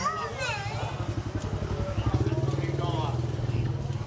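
Small motor scooter engine running steadily close by, getting louder about two seconds in, with people's voices, some of them children's, over it.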